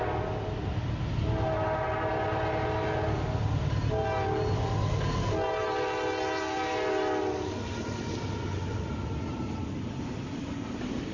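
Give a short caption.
Diesel freight locomotive air horn sounding the long-long-short-long grade-crossing signal.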